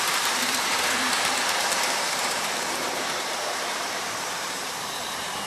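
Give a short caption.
Model HST (InterCity 125) train running on the layout's track, its electric motor whirring and its wheels clicking over the rail joints.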